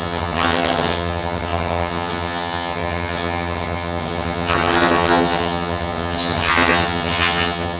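City street ambience: a steady low traffic hum, with several short noisy sounds about half a second in, around four and a half seconds in and again around six and a half seconds in.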